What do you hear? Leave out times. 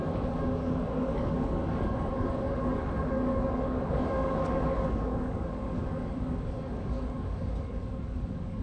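A large vehicle engine running steadily.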